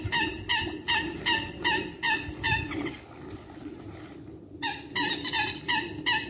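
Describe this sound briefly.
Eurasian coots calling during a fight.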